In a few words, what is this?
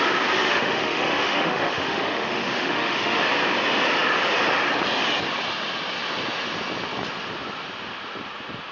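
freight train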